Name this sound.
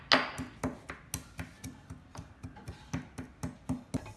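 mortar and pestle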